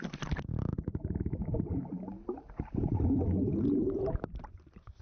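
A swimmer ducking under river water with a splash, then a rush of air bubbles gurgling around his head, heard muffled from underwater. The bubbling dies away about four and a half seconds in.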